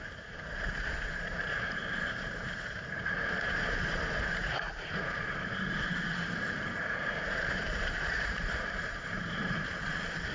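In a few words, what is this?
skis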